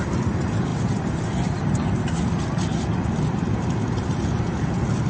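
Steady low cabin noise of a Boeing 747-8 in cruise flight, engine and airflow noise heard from inside the cabin, unchanging throughout.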